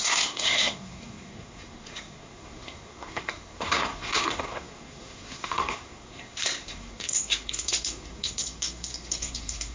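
Crackling and clicking of a cardboard medicine box being opened and a foil blister pack of tablets being handled, in short separate bursts. Toward the end comes a run of quick crinkling clicks as a tablet is pressed out through the foil.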